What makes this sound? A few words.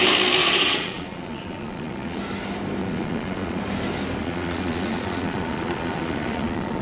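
toy motor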